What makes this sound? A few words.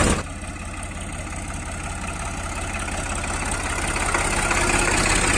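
tractor engine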